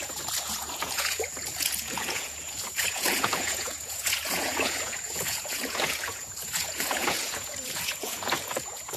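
Water splashing and lapping around a rowboat moving along a calm channel, in irregular small splashes, with no engine.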